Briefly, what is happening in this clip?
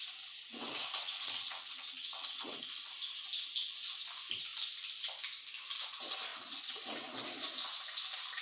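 Potato pieces frying in hot oil in a steel kadai: a steady sizzle with a few sharp spattering pops, and some knocks of a utensil.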